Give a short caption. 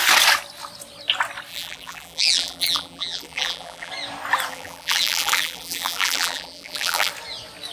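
Water splashing and sloshing in several short bursts, from a freshly caught fish flapping in a metal basin of water and from wading in the shallows.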